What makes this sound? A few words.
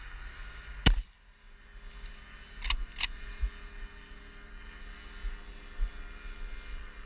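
rifle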